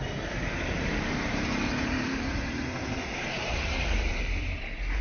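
A motor vehicle driving past on a wet road: a low engine rumble under a hiss of tyres. It builds to its loudest about four seconds in and falls away sharply at the end.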